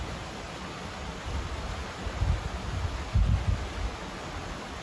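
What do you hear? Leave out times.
Rainbow Falls, a thin mountain waterfall, spilling onto rock and into a pool: a steady, even rushing hiss. Irregular low rumbles come through it now and then.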